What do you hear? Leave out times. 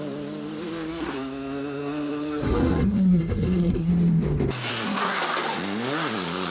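Abarth 124 Rally car's turbocharged four-cylinder engine driven hard on a rally stage, its pitch climbing and dropping again and again through quick gear changes.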